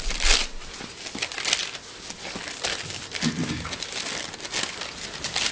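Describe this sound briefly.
Bible pages being leafed through to look up a passage: a run of irregular, crisp paper rustles and flicks.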